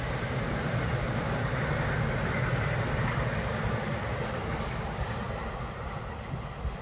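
Freight train of loaded double-deck car-transporter wagons rolling past, a steady noise of wheels on rail that eases off near the end as the last wagons go by.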